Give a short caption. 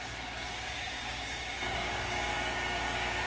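A small handheld craft heat gun blowing hot air steadily to dry acrylic paint and wax stain on wooden cutouts.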